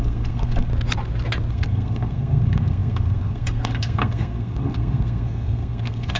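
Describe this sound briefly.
Scattered metal clicks and clinks of tools and engine parts being handled under a car's hood, over a steady low hum.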